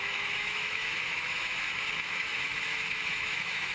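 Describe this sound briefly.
Onboard sound of a 2007 Honda CBR600RR's inline-four engine at racing speed, buried in heavy wind rush over the camera microphone. The engine note climbs and drops with throttle and gear changes.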